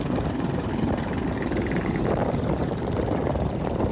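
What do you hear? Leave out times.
Motorboat engine running steadily, heard from on board the boat.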